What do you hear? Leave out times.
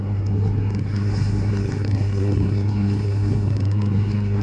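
A steady low mechanical hum made of several fixed tones, unchanging in pitch and level.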